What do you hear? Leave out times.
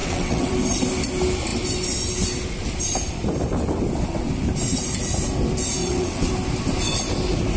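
Frecciarossa 1000 high-speed electric train rolling slowly past at close range, with a steady hum under the noise of the wheels on the rails.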